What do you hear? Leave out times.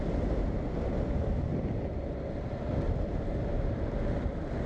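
Honda Integra's parallel-twin engine running while the motorcycle rides, mixed with heavy wind rush on the GoPro microphone.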